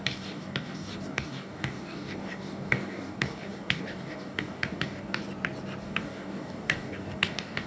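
Chalk tapping and scraping on a chalkboard as words are written out by hand. It makes a string of sharp, irregular clicks, about three a second, with the loudest taps about two and a half and six and a half seconds in.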